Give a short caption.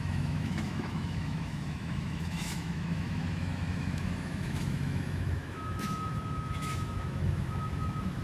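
Steady low rumble of a motor vehicle's engine.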